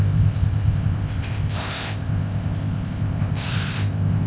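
Steady low hum of running machinery, with two short hisses about two seconds apart.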